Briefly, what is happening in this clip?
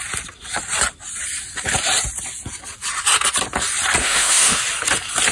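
Paper pages of a junk journal made from an old Reader's Digest book, turned one after another by hand: irregular rustles and swishes of paper.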